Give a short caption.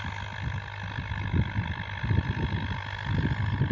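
Steyr 8073 tractor engine running steadily under load while pulling a plow through a field, heard from a distance, with gusts of wind buffeting the microphone.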